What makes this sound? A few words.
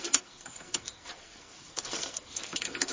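lathe chuck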